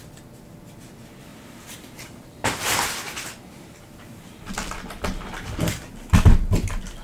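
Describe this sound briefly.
Hands handling a cardboard trading card box on a table.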